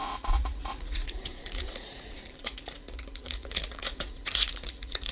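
Foil trading-card pack wrapper crinkling faintly in the hands and being torn open, with scattered small crackles that grow denser near the end.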